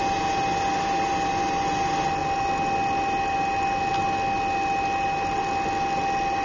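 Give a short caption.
ADEMS GMT II sharpening machine running steadily with a constant whine while manicure nippers are held against its spinning polishing wheel to polish their front faces.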